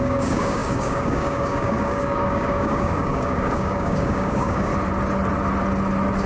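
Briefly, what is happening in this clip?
MCW Metrobus double-decker with a Cummins engine running under way, heard from the upper deck: a steady engine drone with a whine that climbs slowly in pitch over most of the stretch as the bus holds and gains speed.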